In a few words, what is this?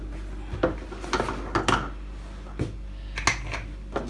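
fork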